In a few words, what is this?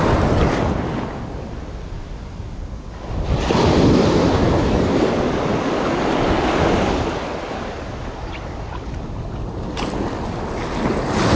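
surf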